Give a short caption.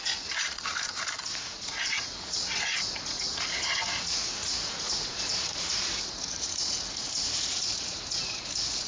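A ramrod working the load down the barrel of a single-shot 20-gauge shotgun converted to a muzzleloader.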